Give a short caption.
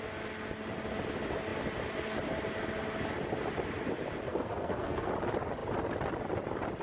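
Strong gusty wind buffeting a phone microphone, a loud rushing rumble that rises and falls. A faint steady hum comes and goes underneath.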